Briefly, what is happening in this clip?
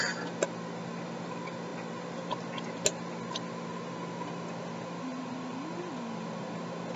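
Handling noises of an eyeliner pen.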